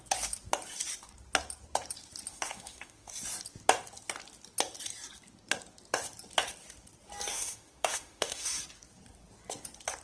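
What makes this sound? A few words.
spoon and bowl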